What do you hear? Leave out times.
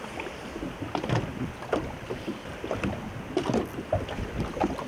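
Small waves slapping and knocking irregularly against the hull of a fishing boat adrift on the river, with no motor running.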